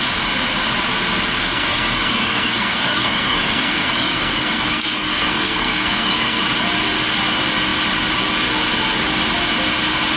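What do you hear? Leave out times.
Electric food processor motor running, blending a ricotta and garlic pâté mixture.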